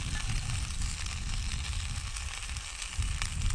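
Wind buffeting the microphone with an uneven low rumble, over the steady sizzle of a whole fish and potato slices frying in oil in a cast iron pan, with faint crackles.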